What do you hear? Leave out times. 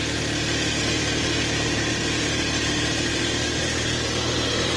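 Four-wheeler (ATV) engine running steadily under way.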